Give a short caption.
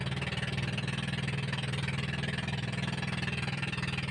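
Outrigger boat's engine running steadily under way.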